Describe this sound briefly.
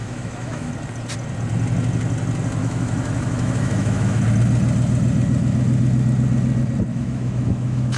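Hot rod engine running while under way, heard from on board.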